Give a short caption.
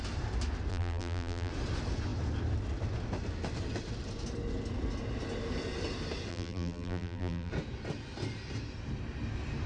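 Double-stack intermodal freight train's loaded well cars rolling past close by: a loud, steady rumble of steel wheels on the rails with repeated clacking.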